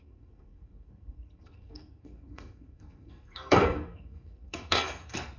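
Metal kitchenware being handled around a stainless steel mixing bowl: faint drips at first, then one loud metal clank about four seconds in, and a quick run of metal clinks about a second later.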